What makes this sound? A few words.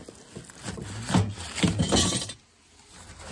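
knocks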